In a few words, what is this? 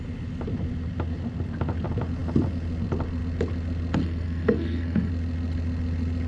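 boat motor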